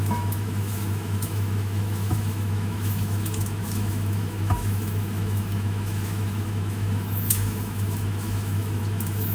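Sliced pork coated in soy and oyster sauce being stirred and turned in a nonstick frying pan with a wooden spatula and tongs: soft wet squishing and scraping, with a few light clicks of the utensils on the pan, over a steady low hum.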